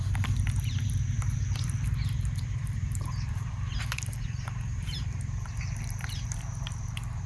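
Fingers squishing and smearing thick, wet masala paste onto raw fish steaks: small sticky squelches and clicks, over a steady low hum and a thin, steady high insect-like buzz.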